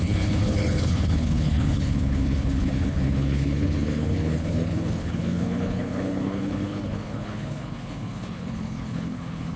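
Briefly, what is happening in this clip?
Motorcycles riding one after another through a hairpin bend, their engines falling and rising in pitch as the riders roll off and accelerate out of the curve.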